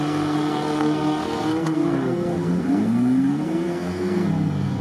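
Several off-road 4x4 engines revving hard under load, two or more at once, their pitch climbing and falling as the vehicles fight through mud.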